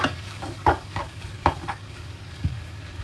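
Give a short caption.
Maggi instant noodles sizzling as they are stir-fried in a frying pan.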